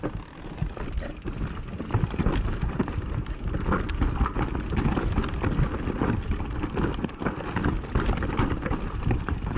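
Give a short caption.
Electric enduro mountain bike riding down rocky singletrack: tyres crunching over stones and the bike rattling with many sharp knocks, over a steady rumble of wind and ground noise on the handlebar microphone.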